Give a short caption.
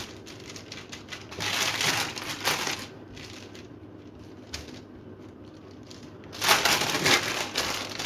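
Baking parchment crinkling and rustling as hands roll and press a log of biscotti dough wrapped in it.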